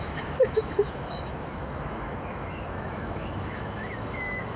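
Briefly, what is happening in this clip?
A person's brief wordless vocal sounds.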